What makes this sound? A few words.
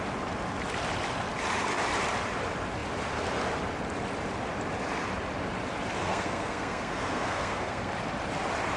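waves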